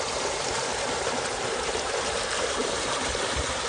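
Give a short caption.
Small muddy stream rushing and splashing down a shallow eroded gully, a steady rush of water.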